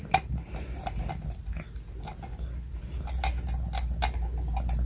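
Kitten purring while it eats from a metal bowl: a low steady purr under irregular sharp clicks of chewing, bunched about three to four and a half seconds in.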